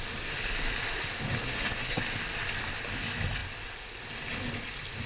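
Whitewater rapids rushing around a kayak, heard from a helmet camera, with wind buffeting the microphone as an uneven low rumble.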